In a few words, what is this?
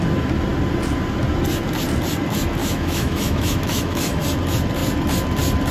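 spray bottle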